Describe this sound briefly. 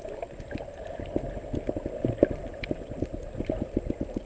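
Muffled underwater water noise picked up by a camera held below the surface while snorkeling: a steady dull rushing and sloshing.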